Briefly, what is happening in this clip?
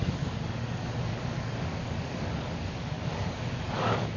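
Heavy storm surf: a steady rush of breaking waves and churning whitewater, with wind buffeting the microphone.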